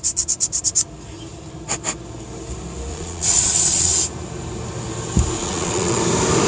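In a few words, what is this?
spray can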